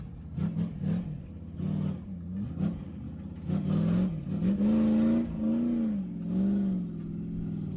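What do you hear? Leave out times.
An engine revving up and dropping back over and over, with clattering knocks throughout.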